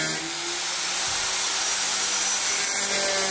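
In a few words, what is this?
angle grinder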